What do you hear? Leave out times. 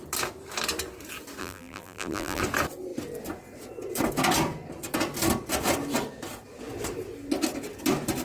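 Pigeons cooing in a steady, pulsing run.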